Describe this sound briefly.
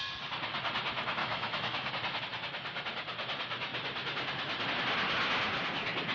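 Steam locomotive working a freight train.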